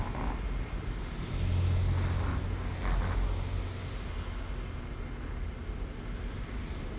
Keelung, Taiwan - Traffic noise
Traffic noise, The noise of the air conditioning cooling tank, Sony PCM D50 + Soundman OKM II